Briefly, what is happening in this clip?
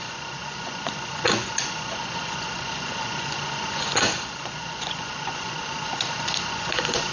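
Irregular small clicks, scrapes and knocks of hand assembly: a screwdriver working screws into a plastic (HDPE) robot base plate, with parts and tools handled on a wooden bench. The fastening is being stubborn.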